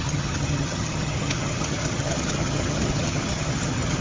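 Pot of fish soup boiling on the stove, a steady low bubbling rumble, with a faint click about one and a half seconds in and another near the end.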